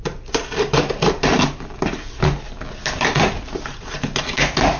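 Scissors cutting through the tape and cardboard of a small shipping box: a run of short snips and scrapes, the loudest two a little before the end.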